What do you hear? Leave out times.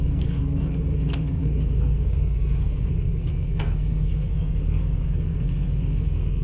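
Pickup truck engine running at low speed as it moves slowly while towing a car trailer.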